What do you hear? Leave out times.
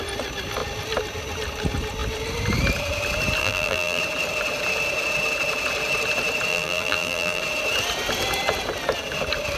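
Radio-controlled Axial Jeep Rubicon driving, heard from on board: its electric motor and gears whine, the pitch rising and falling with speed, over a low rumble of the wheels on the ground.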